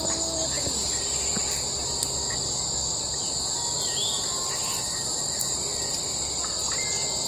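Steady chorus of crickets at dusk, an unbroken high-pitched drone on two pitches.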